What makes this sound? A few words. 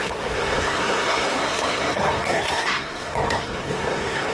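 frying food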